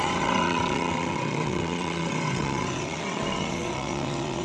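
A motor engine running steadily.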